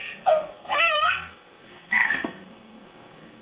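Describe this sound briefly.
A baby squealing and shrieking with laughter in four short bursts, each rising and falling in pitch.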